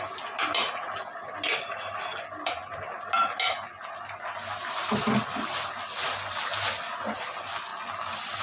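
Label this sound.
spoon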